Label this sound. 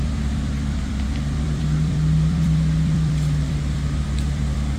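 engine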